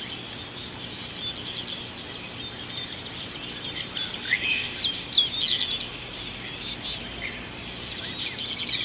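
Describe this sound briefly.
Birds calling and chirping on and off over a steady high-pitched insect drone.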